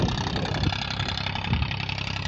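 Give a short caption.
An engine running steadily at idle.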